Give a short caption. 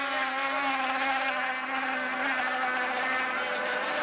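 Racing powerboat engines running flat out, several at once, their high-revving whine wavering in pitch and rising and falling as boats pass.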